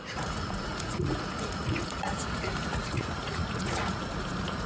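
Water pouring and trickling, with a few sharp clicks along the way and a faint steady hum underneath.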